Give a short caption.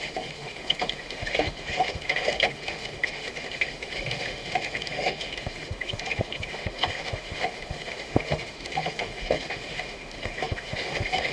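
Water rushing and splashing along a racing canoe's hull as it is paddled at speed, with irregular splashes from the paddle strokes.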